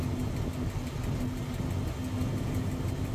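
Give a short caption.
Diesel train running along the line: a steady low rumble of the engine and wheels on the rails.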